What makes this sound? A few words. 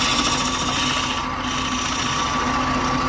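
wood lathe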